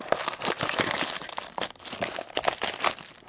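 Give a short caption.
Clear plastic wrapping of a trading card pack crinkling and crackling as it is handled, with a steady run of quick small crackles.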